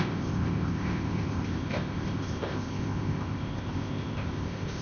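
Steady low hum of commercial kitchen machinery, with a few light clicks and clatters from the food-prep station.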